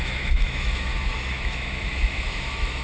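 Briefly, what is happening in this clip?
Low wind rumble and irregular knocks on a body-worn camera's microphone as the wearer walks, with a faint background murmur of people around.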